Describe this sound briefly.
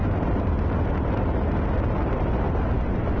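Formation of military helicopters flying overhead: a loud, steady low drone of rotors and turbine engines.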